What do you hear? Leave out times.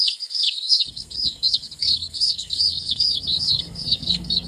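A brood of waterfowl chicks peeping constantly in thin, high, rapid calls that slide downward and overlap.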